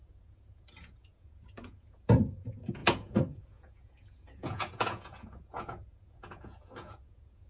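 Kitchen handling noises on a countertop. A bottle is set down with a thud about two and a half seconds in, followed by a sharp click. Then come several short bursts of clattering from utensils and containers being handled.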